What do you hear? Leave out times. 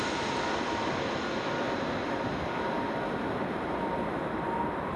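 Airbus A320-232 jet airliner with IAE V2500 turbofan engines flying a landing approach.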